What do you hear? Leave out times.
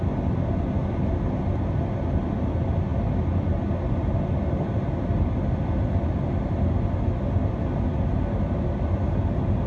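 Inside the cabin of a Boeing 757-200 taxiing: a steady low rumble of the engines at taxi power with a hiss of air, unchanging throughout.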